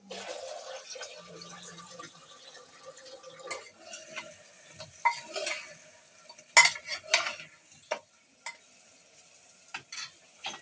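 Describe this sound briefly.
Steel cookware clattering: a spoon knocking and scraping in a pressure cooker and steel bowls set down, in irregular clanks over a faint steady sizzle of food cooking in the pot.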